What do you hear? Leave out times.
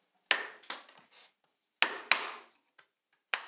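Bench chisel chopping out the waste between dovetail pins on a board end: a series of sharp, irregularly spaced knocks, with smaller crackles between them as chips break away.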